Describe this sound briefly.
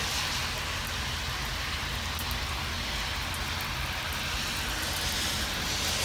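Steady rain falling on wet pavement, a constant hiss.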